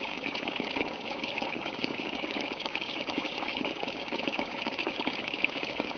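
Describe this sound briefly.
Spring water pouring in a thin stream from a wooden spout and splashing steadily into a shallow, rocky brook.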